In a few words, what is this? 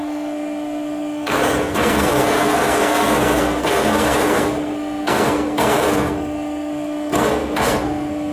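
woodworking machine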